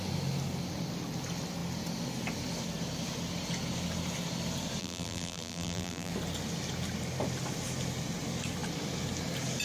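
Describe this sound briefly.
Boat engine running steadily, a low hum.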